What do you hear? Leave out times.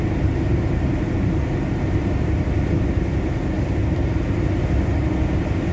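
A boat's engine running steadily, a constant low drone, mixed with rushing water and wind noise.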